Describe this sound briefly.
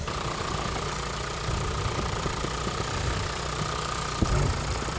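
Off-road SUV engines running and revving under load while a car stuck in deep snow is pulled out on a tow strap.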